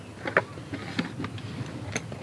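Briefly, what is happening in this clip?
Wooden slats of a folding camp table clacking and knocking as it is unfolded and set up: a string of separate sharp knocks.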